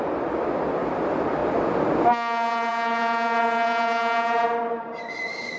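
Approaching ST44 ('Gagarin') diesel locomotives running with a steady rumble, then sounding their horn: a long low blast starting about two seconds in and lasting around two and a half seconds, followed by a short higher-pitched tone near the end.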